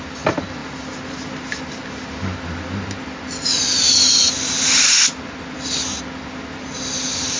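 Three blasts of air from an air blower nozzle, blowing dust off a Seiko 7A28 quartz chronograph movement: one long hiss that grows louder and cuts off sharply, then two shorter, fainter ones. A light click comes about half a second in.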